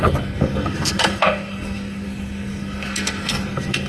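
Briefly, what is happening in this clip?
Scattered metal clicks and clinks as the blade-holder screws of a Baolong PF320 machine are worked loose by hand.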